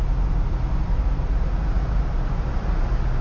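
1974 Ford Gran Torino Elite's V8 engine and road noise at cruising speed, heard from inside the car as a steady loud drone. Near the end the sound drops suddenly to a much quieter level.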